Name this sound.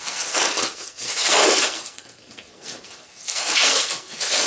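plastic wrap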